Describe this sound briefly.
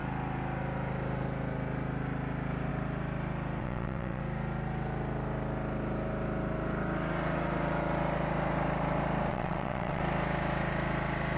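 Kawasaki FC540V single-cylinder engine of a John Deere 180 lawn tractor running steadily.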